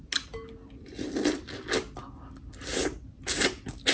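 Close-up eating sounds as a sauce-covered snow crab leg is bitten and the meat sucked and chewed from the shell: about six short, separate wet crunches and slurps, roughly one a second.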